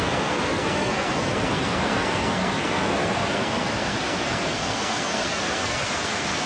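Steady, even rushing of a waterfall heard across the lake, with no breaks or changes.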